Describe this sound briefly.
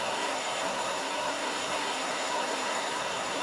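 Steady hum with an even hiss from the chilled-water rig's circulating water pump running, pushing ice water through the hoses.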